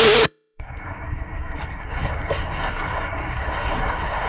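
A half-second burst of TV static with a steady beep, an editing transition effect, that cuts off sharply. After a brief moment of silence comes a steady, even hiss of outdoor wind and water with a few faint ticks.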